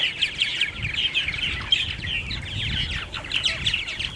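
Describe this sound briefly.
A colony of purple martins chirping and chattering without a break, many quick high chirps overlapping one another.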